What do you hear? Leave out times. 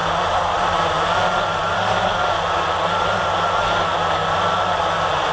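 Blade 350 QX quadcopter's brushless motors and propellers whining steadily, the pitch wavering up and down as the throttle changes, picked up by its onboard camera.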